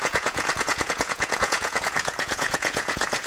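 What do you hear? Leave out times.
Ice cubes rattling inside a two-piece metal cocktail shaker shaken hard, a fast, even run of ice striking the metal tins. The drink is being shaken on ice to chill and dilute it.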